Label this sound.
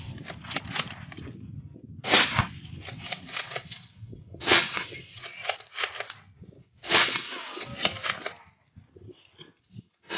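rifle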